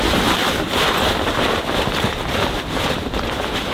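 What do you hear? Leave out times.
A man moving about on snowy ground and shouldering a backpack: footsteps, rustling of jacket and pack straps, and a few sharp knocks.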